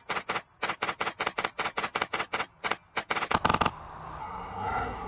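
Airsoft gun firing a rapid string of shots, about five a second, ending in a longer burst about three and a half seconds in.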